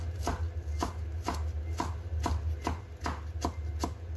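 Kitchen knife chopping leafy greens on a plastic cutting board: steady, evenly spaced knocks of the blade on the board, a little over two a second.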